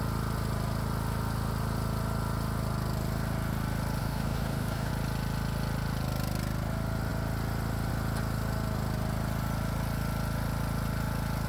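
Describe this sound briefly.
Craftsman LT3000 lawn tractor's OHV engine running steadily during a test drive.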